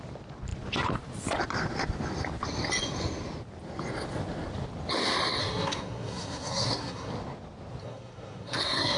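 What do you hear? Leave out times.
Breathing and clothing rustle on a clip-on lapel microphone, with several sharp knocks scattered through.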